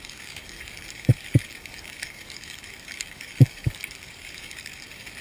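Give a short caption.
Underwater ambience over a rocky reef: a steady fizzing crackle, with scattered sharp knocks.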